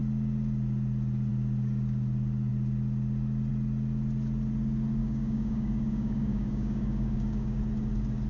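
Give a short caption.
1966 Dodge Dart GT engine running steadily at cruising speed, heard inside the cabin with road noise.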